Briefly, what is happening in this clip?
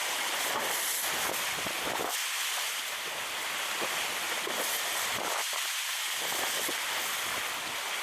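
Sea surf washing and breaking on rocks, a steady rushing wash, with wind gusting on the microphone.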